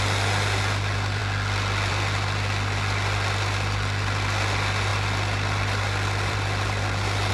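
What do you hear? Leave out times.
Electric blower fan running steadily.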